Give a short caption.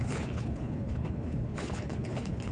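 Plastic packaging crinkling and rustling as it is handled and opened, a steady run of small crackles.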